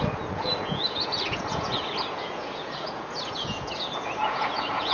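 Small songbirds chirping and warbling over a steady outdoor background, with a faint rumble building near the end.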